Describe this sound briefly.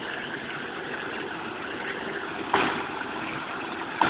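A 4x4's engine running at low revs as it wades through a muddy, water-filled rut.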